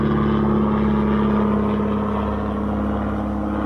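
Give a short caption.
An engine drones steadily.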